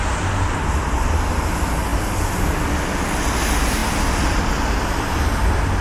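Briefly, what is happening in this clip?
Cars passing on a wet road, with tyre hiss over a steady low rumble.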